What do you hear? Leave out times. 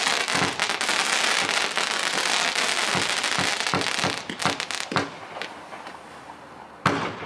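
Hot Fireworks 'Shock' 20-shot consumer cake firing.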